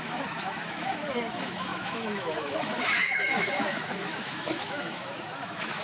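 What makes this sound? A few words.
monkey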